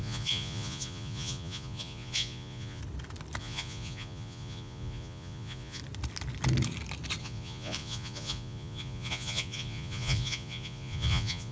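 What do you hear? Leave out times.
Utility-knife blade carving a bar of dry soap, with chunks and flakes cracking off in irregular crisp cracks and scrapes.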